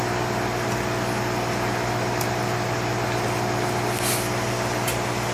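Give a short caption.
Steady machine hum with a constant low note and a few fainter steady tones above it, unchanging throughout.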